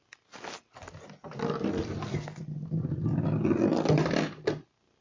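Clear plastic hamster ball rolling across the floor of an empty acrylic bathtub. It starts as a few short bursts, then rolls continuously for about three seconds and stops abruptly.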